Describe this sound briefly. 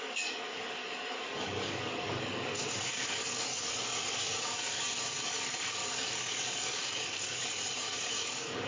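Motor-driven scroll-bending machine running, its rotating die table winding a square steel bar into a scroll with steady grinding and scraping of metal on metal. The high scraping drops out briefly a few times.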